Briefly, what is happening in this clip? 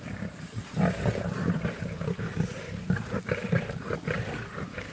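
Lions growling at a buffalo kill as they squabble over the carcass.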